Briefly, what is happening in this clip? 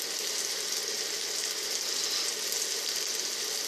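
Frozen hamburger patties sizzling steadily in an ungreased pan on an induction cooktop, with small scattered pops and crackles.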